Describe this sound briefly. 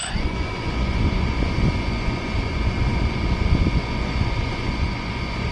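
DJI Phantom 2 quadcopter's electric motors and propellers.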